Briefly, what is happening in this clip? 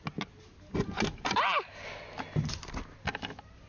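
Wooden rabbit-hutch door being handled and its metal barrel-bolt latch worked: a string of sharp metallic clicks and wooden knocks.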